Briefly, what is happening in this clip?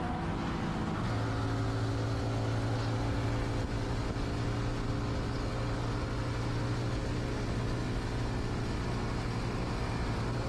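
Bajaj Pulsar RS200 motorcycle's single-cylinder engine running steadily while being ridden at road speed, its note shifting a few times as the throttle changes.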